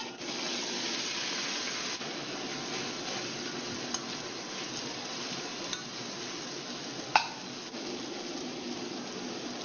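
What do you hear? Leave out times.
Food sizzling in hot oil in a stainless steel wok while being stir-fried, with a metal spatula repeatedly scraping and clacking against the pan. The sizzle swells louder a few times as food is turned.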